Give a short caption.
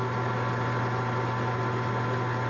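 Grizzly G4003G gear-head lathe running steadily under power, a loud hum with a steady whine.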